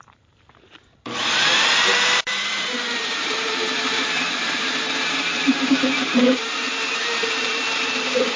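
Vevor portable metal-cutting bandsaw switched on about half a second in, its motor whining up to speed, then running steadily as the blade cuts through steel stock under the saw's own weight, with no down pressure.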